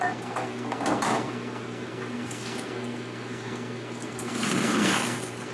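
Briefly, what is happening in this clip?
Metallic clicks and rattles from the coin box and lock of a coin-operated top-load washer being handled and unlocked.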